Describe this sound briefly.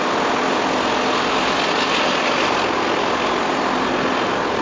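Steady drone of ship and harbour engines and machinery.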